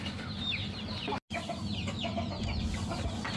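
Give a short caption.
A crowd of young chicks peeping without pause: a dense chorus of short, high cheeps that fall in pitch, broken by two brief cut-outs.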